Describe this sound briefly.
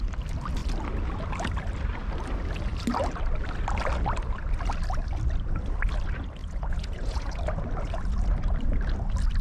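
Sea kayak being paddled through calm sea water: a wooden paddle blade dipping and pulling through the water, with splashes, drips off the blade and water trickling along the hull.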